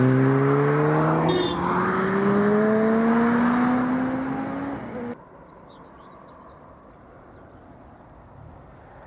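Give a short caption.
Diesel multiple unit passing at speed: steady rushing wheel and rail noise, with its engine note climbing steadily as it accelerates.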